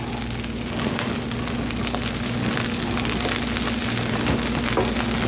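Cold cooked rice frying in hot avocado and sesame oil on an electric griddle: a steady sizzle with scattered crackles and pops. It grows gradually louder as more rice goes onto the hot surface.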